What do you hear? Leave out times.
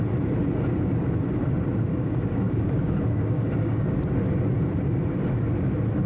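Steady engine and road noise heard from inside a moving vehicle, even and unbroken throughout.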